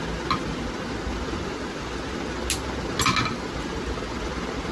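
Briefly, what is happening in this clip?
Small metal clicks and clinks from a hand tool and Speakon connector parts being handled.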